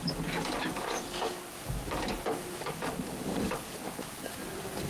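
Steady rain with a string of short metallic clanks and crackles from the crashed airliner's wreckage against the steel bridge, over a low rumble.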